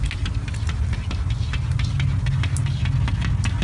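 A cat's paws tapping and scratching against a glass window pane: light, irregular clicks, several a second, over a steady low rumble.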